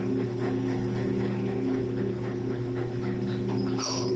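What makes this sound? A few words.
dog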